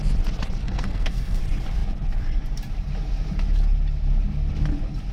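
A small Suzuki 4x4's engine running at low revs, heard from inside the cab as it crawls over a rutted mud track. Scattered knocks and rattles come from the body and suspension jolting over the ruts.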